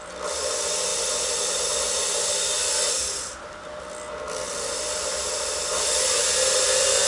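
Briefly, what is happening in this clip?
A small rotary bit grinding into solid acrylic with a steady rasping sound, in two passes.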